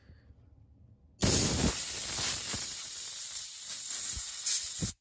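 Can of compressed air sprayed through its straw nozzle into a corroded OBD2 diagnostic port to blow it out. It gives a steady hiss that starts about a second in, lasts nearly four seconds, and stops abruptly.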